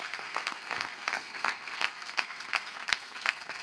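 Congregation applauding: a dense patter of many hands clapping, with some louder single claps standing out.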